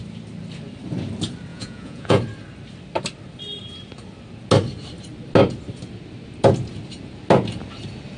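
Meat cleaver chopping raw chicken on a wooden block: a series of sharp single chops, the first about two seconds in, then roughly one a second.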